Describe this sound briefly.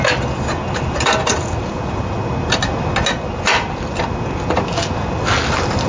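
Scattered light clicks and knocks of hands handling the top of a Briggs & Stratton lawnmower engine, around its flywheel and the shroud going back over it, with a steady low hum underneath.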